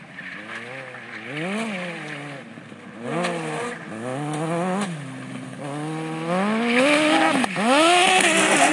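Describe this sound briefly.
Go-kart with a 1000cc motorcycle engine revving up and dropping back over and over as it drifts and spins, with its tyres squealing.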